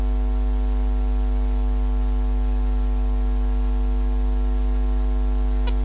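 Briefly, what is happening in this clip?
Steady electrical mains hum at 50 Hz with a ladder of higher overtones, from the open microphone and sound system with nobody speaking.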